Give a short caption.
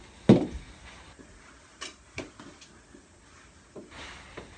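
Knee hockey play with plastic mini sticks and a small ball.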